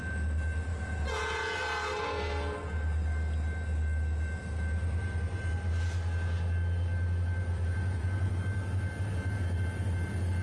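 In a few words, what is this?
locomotive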